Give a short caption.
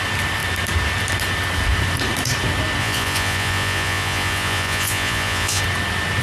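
Lego plastic bricks being handled and pressed together: a few faint, scattered clicks.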